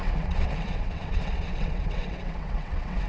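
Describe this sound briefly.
Wind rushing over the microphone of a motorcycle coasting downhill with its engine switched off, with no engine sound.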